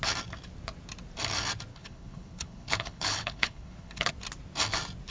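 Small triangle file scraping across a tooth of a Bahco peg-tooth bow saw blade, about four short strokes roughly a second apart. The file is re-profiling and putting a new edge on dull teeth that have worn flat at the tips.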